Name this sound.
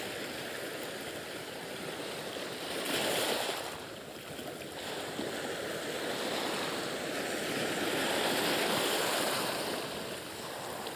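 surf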